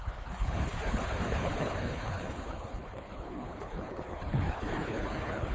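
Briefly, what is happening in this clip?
Small ocean waves washing up the beach, with wind buffeting the microphone.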